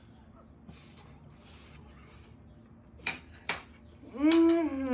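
A man tasting food: two sharp clicks, then a loud, drawn-out appreciative "mmm" of enjoyment lasting about a second, its pitch sinking slightly toward the end.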